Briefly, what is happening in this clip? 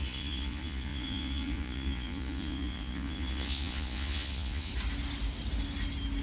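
Container wagons of a long freight train rolling past close by: a steady rumble of steel wheels on the rails.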